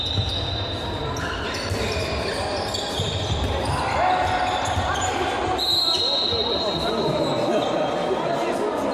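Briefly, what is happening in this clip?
Handball game in a large sports hall: the ball bouncing on the court, with players' shouts and calls echoing in the hall.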